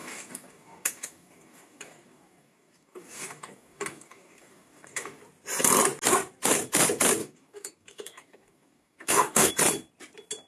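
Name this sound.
tool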